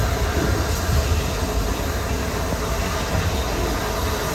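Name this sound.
steam locomotive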